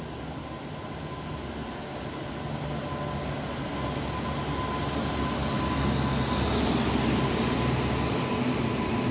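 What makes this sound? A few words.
train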